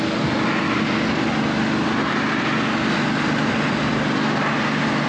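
Passing motor traffic: a steady low engine hum, with a rushing noise that swells and fades over the middle few seconds.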